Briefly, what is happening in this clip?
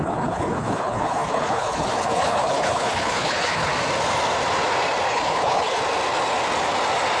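Freight train of tank wagons passing close by, a steady loud rumble and clatter of steel wheels on the rails.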